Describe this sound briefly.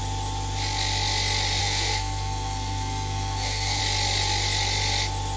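Bench grinder motor running steadily with a wire wheel.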